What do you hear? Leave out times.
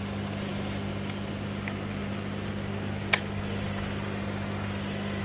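Steady low hum of running workbench equipment.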